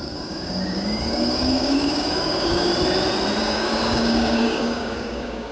Sound effects > Vehicles
A tram leaving in Tampere, Finland. Recorded with OnePlus Nord 4.